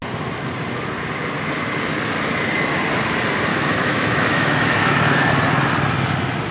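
A motor vehicle passing on the road, its noise swelling to a peak about five seconds in and then fading.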